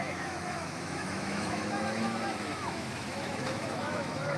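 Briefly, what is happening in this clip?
Grandstand crowd yelling and cheering over the engines of derby vehicles towing campers and RVs around the track, the engines running steadily underneath.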